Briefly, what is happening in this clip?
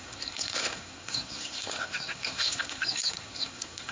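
Chickens pecking at crumble in a plastic feeder.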